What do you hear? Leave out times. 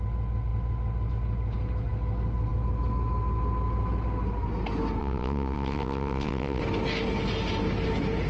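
GMCU-15 diesel-electric locomotive running slowly toward and past, its engine giving a steady low drone with a constant whine.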